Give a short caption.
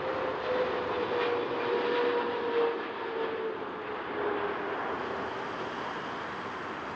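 Boeing 777-300ER's twin GE90-115B turbofans on final approach: a steady jet roar with a faint whine that slides slightly lower as the airliner passes.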